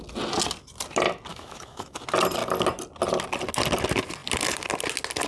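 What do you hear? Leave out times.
Clear plastic blister pack of countersink drill bits being torn open and handled: a dense, irregular run of crinkles, crackles and snaps, with the loose steel bits clinking.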